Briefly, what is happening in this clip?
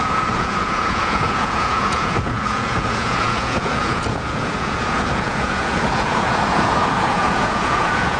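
Steady road and wind noise of a car driving on a concrete bridge deck, heard from inside the car, with a thin high whine running through it that drifts slightly in pitch.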